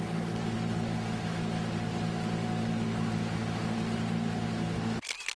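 A boat's engine running at a steady hum. About five seconds in, the sound drops out for a moment, with a short high whistle, then the same hum returns.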